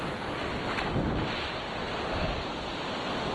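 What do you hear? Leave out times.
Ocean surf washing and swirling close to the microphone, with wind buffeting the microphone.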